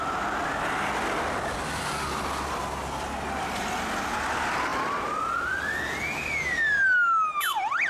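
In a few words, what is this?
siren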